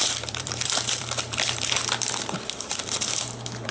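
Foil Pokémon booster pack wrapper crinkling in the hands as a stiff, hard-to-open pack is worked open; the crinkling eases near the end.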